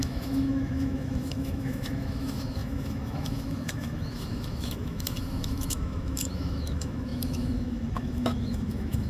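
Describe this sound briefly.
Phillips screwdriver working the small screws out of a three-position handlebar switch's clamp: scattered small clicks and ticks of metal on metal and of the handled parts.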